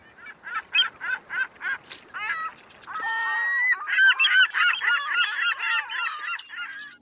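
Birds calling repeatedly: single calls about three a second at first, then many overlapping calls from about halfway through.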